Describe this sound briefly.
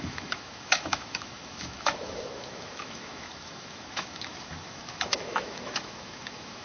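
Siberian husky gnawing on a raw cow marrow bone: irregular crunches, scrapes and knocks of teeth on bone and of the bone against the wooden deck.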